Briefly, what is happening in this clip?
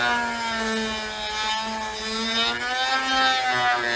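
Dremel rotary tool with a grinding-stone bit spinning up and grinding into the plastic steering column cover to enlarge a hole.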